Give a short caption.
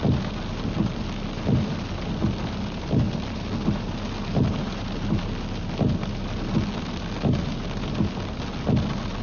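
Heavy rain pattering on a car.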